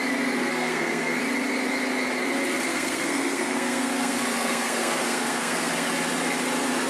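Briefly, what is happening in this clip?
Boat travel lift's engine running steadily as the lift moves with a sailboat hanging in its slings.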